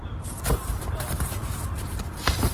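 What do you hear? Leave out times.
Folded paper instruction sheet being handled and unfolded.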